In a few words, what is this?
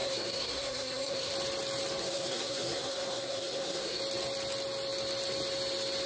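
vacuum cleaner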